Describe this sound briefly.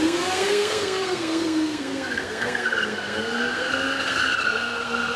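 Yamaha sport bike engine revving up and down over and over during a stunt run.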